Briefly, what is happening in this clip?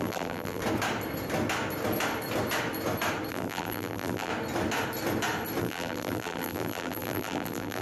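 Suman wire straightening and cutting machine running.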